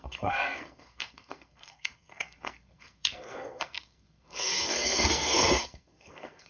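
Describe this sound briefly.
Close-up eating.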